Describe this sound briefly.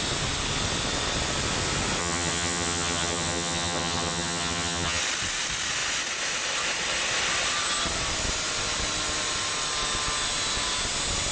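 Angle grinder with a cut-off disc cutting through a braided steel exhaust flex pipe, grinding steadily.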